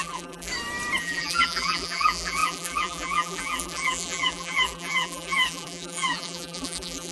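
Zebra barking call: a run of short, high-pitched yelping barks, about three a second. They begin soon after the start, come loudest and fastest through the middle, and stop a little before the end.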